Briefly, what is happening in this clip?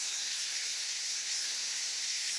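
Steady high-pitched insect chorus.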